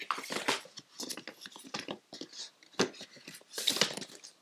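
Eyeshadow palettes being handled and shuffled: cardboard and plastic cases tapping, sliding and clacking against each other, with a sharp knock about three seconds in.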